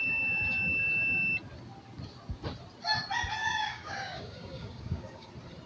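Multimeter continuity buzzer sounding one steady high beep for about two and a half seconds with its probes across a part on a CRT TV's circuit board, then cutting off sharply; the beep signals a short, here the shorted horizontal output transistor. About three seconds in, a short animal call is heard.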